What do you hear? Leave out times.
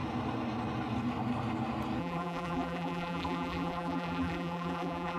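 HO scale model freight train running past, a steady rolling rumble of wheels on track with a low, even hum.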